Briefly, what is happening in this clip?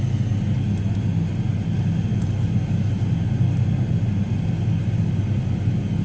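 Steady low hum throughout.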